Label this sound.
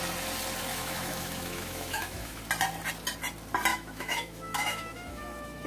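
frying food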